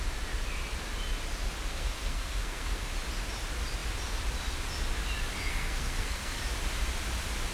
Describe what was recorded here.
along the river Wuhle valley (Wuhletal, Wind in trees and amience near BVG (Berlin public transport) depot. (SD702, DPA4060)